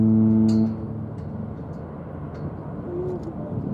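A cruise ship's deep horn giving a short blast of about a second, one of the whistle salutes exchanged between passing cruise ships. It follows an identical blast just before, and then a low steady harbour rumble remains.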